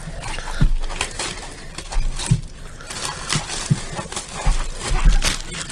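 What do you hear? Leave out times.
Plastic shrink-wrap being torn and crinkled off a sealed trading-card box by hand.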